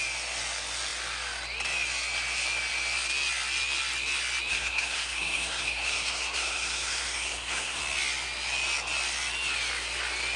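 Angle grinder with an abrasive disc grinding down a horse's hoof: a steady high motor whine over a rasping grind. The whine drops out briefly about one and a half seconds in, then carries on, wavering slightly.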